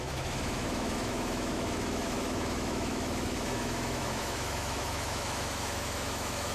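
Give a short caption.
Small stationary petrol/LPG combo engine running steadily at constant speed, driving a mini paddy huller: a continuous dense machine drone.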